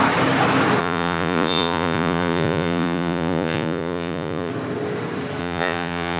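A steady motor drone with a low hum, and one sharp knock near the end.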